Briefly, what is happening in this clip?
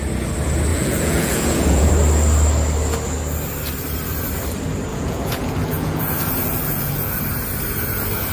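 Steady low engine drone from an approaching diesel locomotive, mixed with road traffic noise.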